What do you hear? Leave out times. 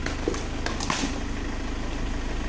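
A vehicle engine idling steadily, with a low, evenly pulsing rumble.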